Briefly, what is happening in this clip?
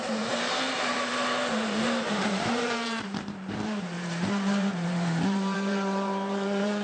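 Rally cars at full throttle on a snowy forest stage, engine pitch climbing and dropping with gear changes as they come past. There are two passes.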